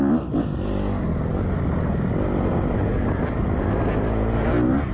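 2012 KTM 250 XC-F four-stroke single-cylinder dirt bike engine revving up and down as it is ridden. The throttle is briefly closed a little under half a second in, then opened again.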